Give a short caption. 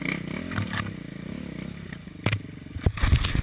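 Dirt bike engine running over rough trail, with several loud surges of throttle and many sharp knocks and clatters from the bike over the ground.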